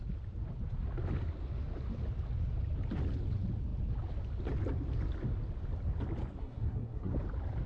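Wind buffeting the microphone in a steady low rumble, with water slapping and lapping against a boat's hull in short irregular splashes.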